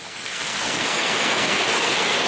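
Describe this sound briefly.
Ocean surf.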